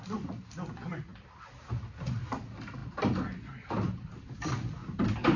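Indistinct low talk, with several wooden knocks and bumps as a cow is led into a wooden milking stanchion.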